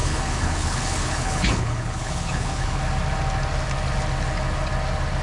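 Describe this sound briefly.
Tractor engine running steadily as it pulls a manure spreader, beaters removed, that is unloading sawdust out the back.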